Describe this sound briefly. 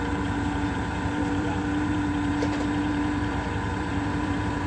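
An engine running steadily.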